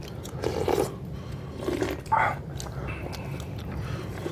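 People eating boiled pork chunks and sour cabbage soup up close: chewing, with scattered small clicks and smacks and a few louder mouth sounds.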